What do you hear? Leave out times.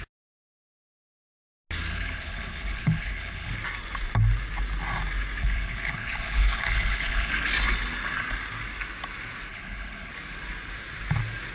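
Low wind and road rumble on a camera mounted on a moving motorcycle, with scattered knocks and thumps.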